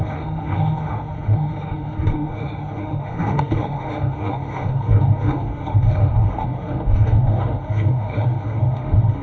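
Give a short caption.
Wind buffeting an action camera's microphone on a moving bicycle: a loud, gusty low rumble that swells and dips unevenly.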